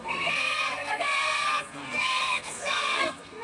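Young girl cheerleaders shouting a cheer together in about four loud, high-pitched chanted phrases with short breaks between them.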